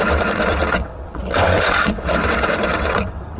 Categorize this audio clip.
Sound effects > Objects / House appliances